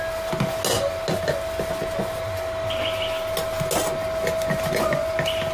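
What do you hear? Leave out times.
A metal knife scraping and clicking against the rim of a metal pan, with knocks as the pan is handled.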